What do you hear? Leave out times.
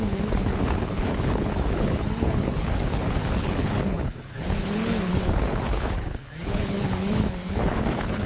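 A drone's motors and propellers whining, heard from its onboard camera, the pitch wavering up and down as it manoeuvres, with wind rushing over the microphone. The sound dips briefly a few times.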